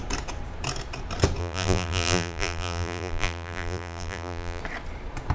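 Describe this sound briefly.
Solder scraper scraping old epoxy out of the joint socket of a plastic bass clarinet body: a run of small, irregular scratches and clicks as the blade works around the bore.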